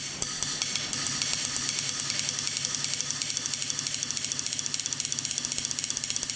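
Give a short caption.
Mock drum roll tapped with two sticks on an aluminum injection mold.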